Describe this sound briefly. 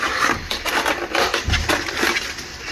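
Hard plastic pistol cases being handled on a table: a scatter of short clicks and knocks with some crinkling.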